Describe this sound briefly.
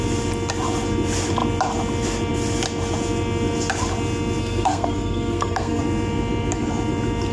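Metal spoon stirring coconut milk in a small ceramic bowl, clinking against the bowl several times at irregular moments. A steady electrical hum runs underneath.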